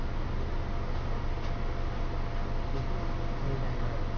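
Steady low hum of a Keio Line electric commuter train standing at the platform with its doors open, its air conditioning and on-board equipment running, with a thin steady whine above the hum.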